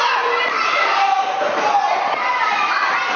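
Children's voices overlapping as a group of young children shout and play in a large indoor gym.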